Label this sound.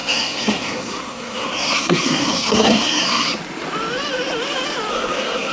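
RC car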